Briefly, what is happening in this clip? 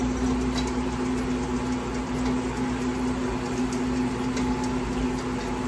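A honey-butter sauce simmering and sizzling softly in a large pan, under a steady electrical hum.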